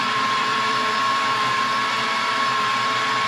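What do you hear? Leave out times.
Moulinex countertop blender running steadily, blending strawberries and lemon juice, a constant motor whine.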